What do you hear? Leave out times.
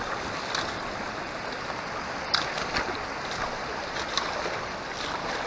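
Shallow mountain stream running steadily as it is crossed on foot.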